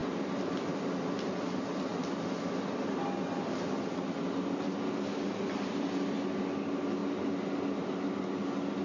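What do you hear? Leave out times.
Fire engine running its pump to feed a hose line: a loud, steady mechanical drone with a constant hum.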